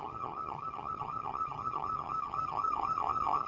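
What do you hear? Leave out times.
Emergency vehicle siren on a fast warble.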